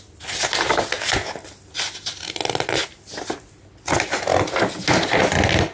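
Pages of a Daphne's Diary magazine being turned by hand: paper rustling and flapping in several short bursts with brief silent pauses between them.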